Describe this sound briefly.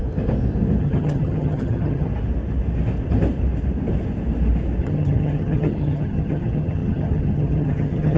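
Mugunghwa-ho passenger train running along the line: a steady, even rumble of the train on the rails.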